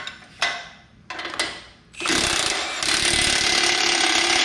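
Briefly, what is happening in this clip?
Cordless impact wrench hammering on a bolt of a stump grinder's belt tensioner, tightening its drive belt: several short bursts.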